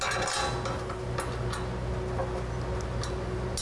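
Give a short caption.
Light metallic clinks of bolts and small metal parts handled against a motorcycle frame.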